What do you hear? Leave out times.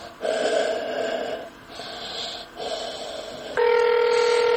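Telephone ringback tone on a phone line while a transferred call rings through.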